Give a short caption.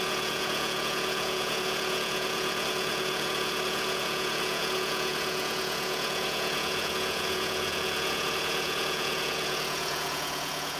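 Toyota Estima engine idling steadily, heard up close in the open engine bay.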